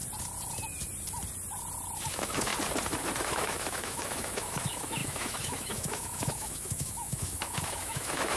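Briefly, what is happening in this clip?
African wild dogs rushing through dry grass and vultures' wings flapping as the birds are chased off a kill. It starts quieter.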